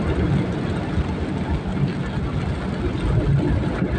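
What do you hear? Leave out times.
Steady low rumble of a car driving on a wet highway, heard from inside the cabin: road, tyre and engine noise.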